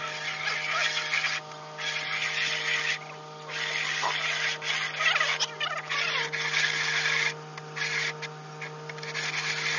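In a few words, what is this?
pencil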